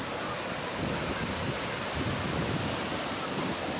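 Ocean surf washing and foaming in the shallows, a steady loud rush, with wind buffeting the microphone.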